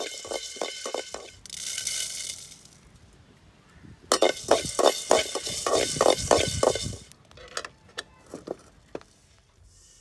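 Metal spatula scraping and clinking in a metal kadai as dry ingredients are roasted, in bursts of quick strokes about four a second with a short ringing after each. A brief hiss comes about two seconds in.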